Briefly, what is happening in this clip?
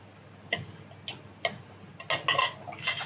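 A few faint, irregular clicks and light taps.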